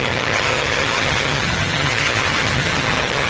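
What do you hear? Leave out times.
Heavy downpour falling steadily in sheets, with strong gusting wind.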